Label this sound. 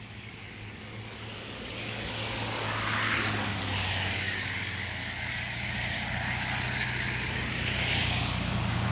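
road traffic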